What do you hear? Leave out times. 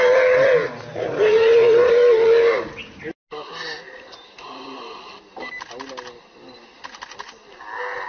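Wild boar squealing in distress as a tiger attacks it.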